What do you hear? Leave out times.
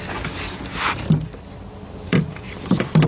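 Gloved hands rubbing and rustling against the plastic fuel pump module, its wiring and a tie strap down in the tank opening.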